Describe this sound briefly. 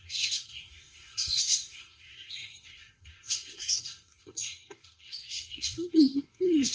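Close-up eating sounds from curry laksa noodles.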